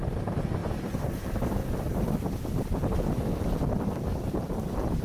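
Wind buffeting the microphone over the wash of sea water, recorded aboard a boat on open water: a steady, rumbling rush with no pauses.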